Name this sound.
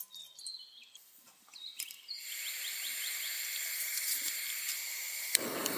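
gas stove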